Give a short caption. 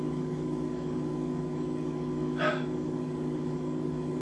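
Steady low hum of room tone.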